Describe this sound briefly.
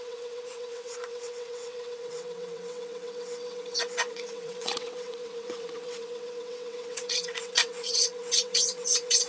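Drill press motor running with a steady hum while the bit cuts into a metal pipe plug clamped in a vise, in two loud bouts. The first.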